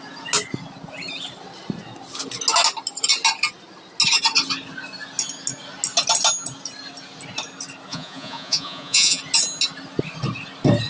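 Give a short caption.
Glass shelf clinking and knocking against metal wall brackets as it is set in place and fitted, with irregular sharp clinks and clicks, some in quick clusters.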